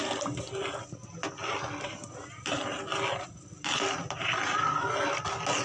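A metal ladle stirring milky rice payasam in a pot: liquid swishing with the ladle scraping and knocking on the pot, in repeated strokes a second or so long.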